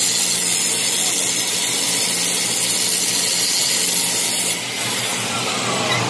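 Abrasive grinding disc grinding down a weld on a steel truck countershaft: a steady, high hiss of disc on metal that stops about four and a half seconds in, leaving a quieter machine hum.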